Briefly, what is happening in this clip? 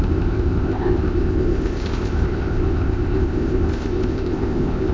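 Tata 407 minibus's diesel engine running steadily, heard from inside the cabin as an even low hum.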